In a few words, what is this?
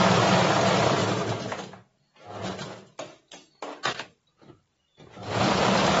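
sewing machine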